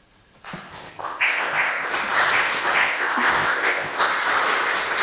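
Audience applauding, starting with a few scattered claps and swelling into full, steady applause about a second in.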